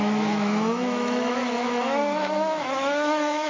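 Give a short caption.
Several 1/5-scale MCD X4 RC rally cars with small two-stroke petrol engines running at once, each revving up and down as they accelerate and lift through the course, their overlapping pitches rising and falling throughout.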